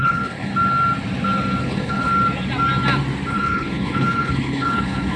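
Komatsu hydraulic excavator's travel alarm beeping, a single steady-pitched beep repeating about every three-quarters of a second, over the steady drone of its diesel engine.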